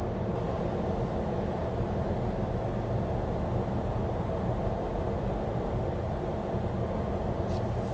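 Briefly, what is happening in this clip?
Volvo EX30 electric car driving, its road and tyre noise a steady low rumble with no engine note.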